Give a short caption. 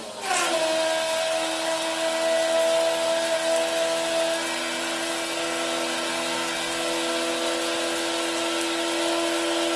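Small 12-volt electric water pump starting up on 40 amps from a battery charger, its whine rising in pitch.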